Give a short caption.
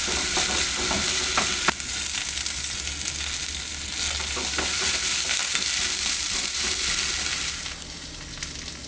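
Chopped green onions and sausage sizzling in a small square non-stick frying pan while being stirred with a silicone spatula.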